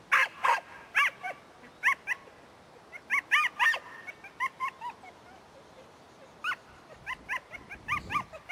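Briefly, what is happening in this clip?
A dog barking in high, quick yips. The yips come in about six runs of several short barks each, with pauses between them.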